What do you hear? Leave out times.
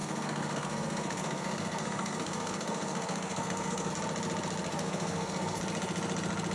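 Antique 35mm cinema projector mechanism starting up under motor drive and running steadily, its belt-driven colour wheel spinning, with a steady mechanical clatter and a whine that rises a little as it comes up to speed.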